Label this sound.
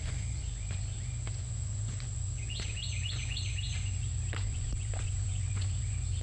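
bird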